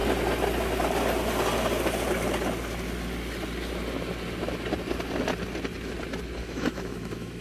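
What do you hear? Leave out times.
Mahindra Max 25 XLT compact loader tractor's diesel engine running steadily under load while dumping and spreading gravel.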